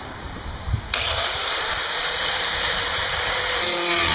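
Small angle grinder with a thin cutoff wheel switched on about a second in, its whine rising as the motor spins up to speed. Near the end the wheel starts cutting into the steel of an old circular saw blade, and the pitch falls as it takes the load.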